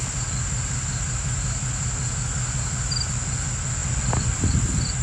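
Steady high drone of crickets over a low rumble, with faint short chirps in the second half and a dull thump near the end.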